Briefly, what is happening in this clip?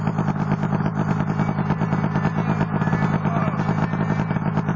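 A snowmobile engine close by, revving unevenly.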